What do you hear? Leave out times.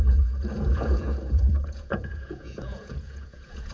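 A hooked alligator thrashing and splashing in the water against the side of a flat-bottom boat.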